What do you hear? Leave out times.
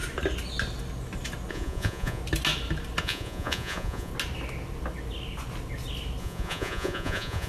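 A silicone spatula scraping mashed eggplant out of a plastic food-processor bowl into a ceramic bowl: scattered soft scrapes and knocks.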